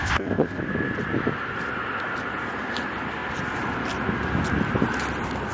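Steady outdoor background noise with scattered light clicks and rustles, and a faint steady tone underneath.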